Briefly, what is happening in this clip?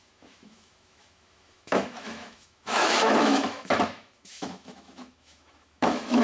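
Metal hand tools and brake parts clanking and clattering as they are handled.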